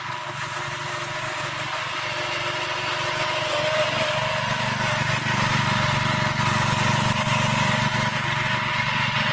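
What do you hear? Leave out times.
Small engine of a Kamco walk-behind reaper running steadily with a constant pitch while the machine cuts through standing rice.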